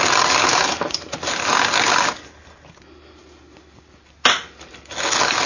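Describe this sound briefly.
Hand-cranked rotary egg beater rattling in a small bowl as sugar is beaten into eggs.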